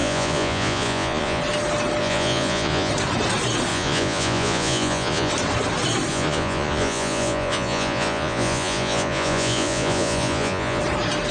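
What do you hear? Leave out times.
Automatic sanitary napkin bagging machine running.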